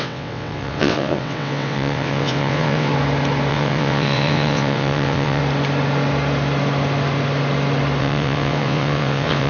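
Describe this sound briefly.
A few sharp metallic clicks.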